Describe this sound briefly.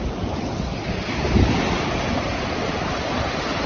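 Small ocean waves breaking and washing up a sandy beach in a steady wash of surf.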